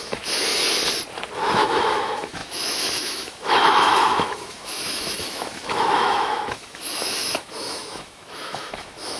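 Heavy, labored breathing of a hiker climbing a steep trail, close to the microphone: a rushing in-and-out breath about every second, loudest around the middle. A few light footfalls on rock come between the breaths.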